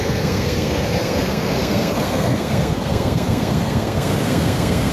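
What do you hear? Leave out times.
Rough storm surf breaking and washing in over the shore, a steady churning rush of water, with wind on the microphone.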